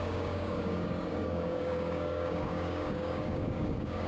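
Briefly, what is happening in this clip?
Motorboat engine running steadily underway.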